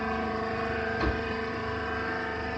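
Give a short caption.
Hydraulic baler's power unit, the electric motor and pump, running with a steady hum and whine.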